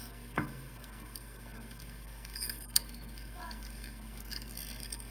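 Small handling sounds of fly tying: a short knock about half a second in, a sharp click about three seconds in, and faint ticks as a thread bobbin is worked around a hook in the vise, over a steady low hum.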